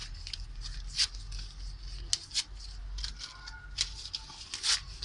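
Newspaper being torn by hand into small pieces for a compost pile's dry-waste layer: about half a dozen short rips at irregular intervals.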